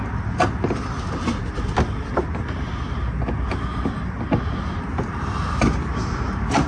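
Razor knife cutting through a Lexus GX470's plastic front fender liner: scattered sharp clicks and crackles of the plastic, about half a dozen over several seconds, over a steady low background hum.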